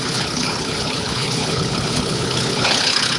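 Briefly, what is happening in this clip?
Tractor-driven PTO wood chipper at work: the tractor engine runs steadily under load while the chipper cuts branches. A rough crunching chipping noise rises and falls several times as bundles of brush are fed through the feed rollers.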